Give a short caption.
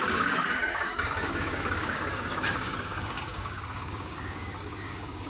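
Tractor diesel engines running as tractors with trailers pass along a lane.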